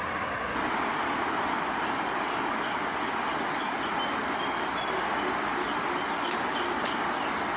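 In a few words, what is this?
ambient noise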